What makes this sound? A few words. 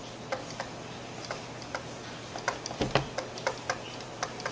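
stylus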